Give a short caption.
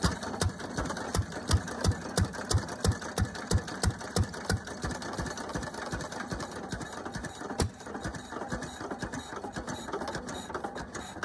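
Fairbanks-Morse Model Z single-cylinder stationary engine running.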